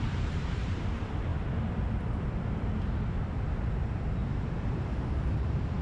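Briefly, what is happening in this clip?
Road traffic: cars running along a multi-lane city street, a steady low rumble.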